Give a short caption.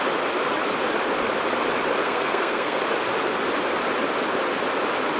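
Shallow, rocky stream running fast over stones in small rapids: a steady, even rush of water.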